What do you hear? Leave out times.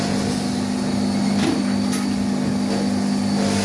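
Tablet blister packing machine running.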